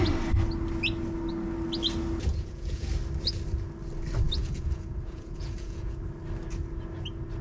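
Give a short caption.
Newly hatched chicks peeping: short, high cheeps scattered throughout, over a steady low hum.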